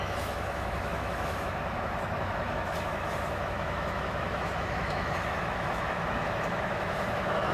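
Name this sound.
train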